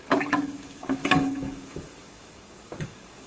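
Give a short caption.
Glass canning jars, metal lids and an aluminium pressure canner clinking and knocking, many separate sharp clicks as jars are filled, lidded and set into the canner.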